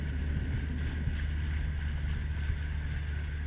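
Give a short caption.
Wind rumbling on the microphone of a camera riding on a kayak on open water, with water lapping and splashing against the boat.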